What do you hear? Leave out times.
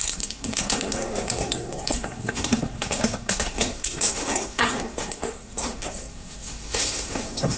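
Hands handling a plastic soft-close toilet seat and lid.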